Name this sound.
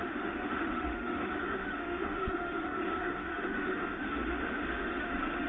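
lathe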